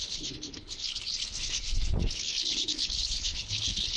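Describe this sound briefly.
A flock of European goldfinches and Eurasian siskins twittering and chattering together: a dense, steady high twitter with no pause.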